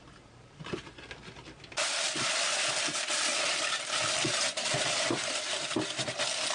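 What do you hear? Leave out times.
Sheet of silicone-coated non-stick aluminium foil being crinkled and pressed by hand into an air fryer basket.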